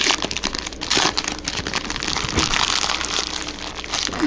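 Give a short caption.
Plastic-foil trading-card pack wrappers crinkling as packs are torn open by hand, in irregular crackling bursts.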